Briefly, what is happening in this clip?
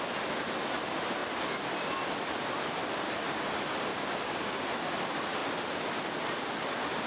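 Underground cave lake in flood, its water pouring over rock as a torrent of white water.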